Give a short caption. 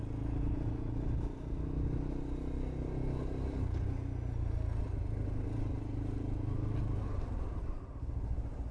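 Lexmoto LXR 125 motorcycle's single-cylinder 125 cc engine running on the move.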